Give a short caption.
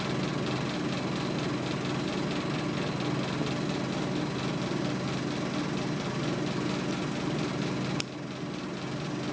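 Scania OmniDekka double-decker bus's diesel engine idling steadily, heard from inside the upper deck.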